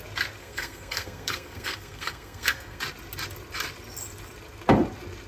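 Hand spice mill being twisted over the pan, giving an even clicking about three times a second, then a single heavy knock about four and a half seconds in as something is set down.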